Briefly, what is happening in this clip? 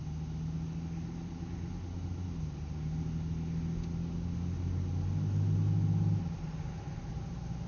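Car cabin at low speed.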